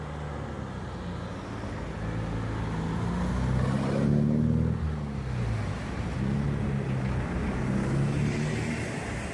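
Car engines in street traffic, one accelerating away with its engine note climbing and falling, loudest about three and a half to four and a half seconds in; the sound cuts off suddenly near the end.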